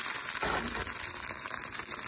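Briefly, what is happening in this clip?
Eggs frying in a pan, a steady sizzle full of fine crackles.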